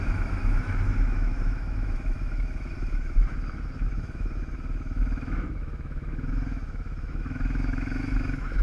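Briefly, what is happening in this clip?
Dirt bike engine running while ridden.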